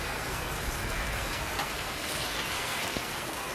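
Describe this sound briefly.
Steady heavy rain pouring down, a continuous hiss with individual drops ticking, and a few soft low swells in the background.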